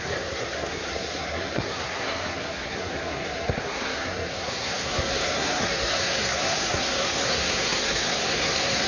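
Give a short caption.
Rushing water of a clear mountain stream tumbling over rocks and small cascades into pools, a steady rush.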